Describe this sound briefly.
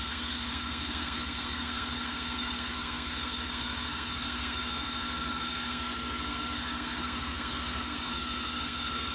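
Sawmill band saw running steadily as planks are fed through it: a constant machine drone with an even, engine-like throb underneath and a few fixed steady tones.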